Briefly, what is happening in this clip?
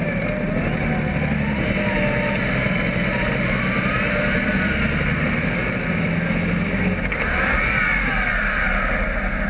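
Off-road competition buggy's engine running hard under load through mud, its pitch rising and falling as the throttle changes.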